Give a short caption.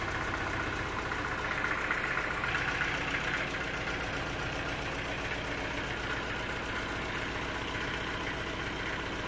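Stationary engine driving a band sawmill, idling steadily with the blade not cutting.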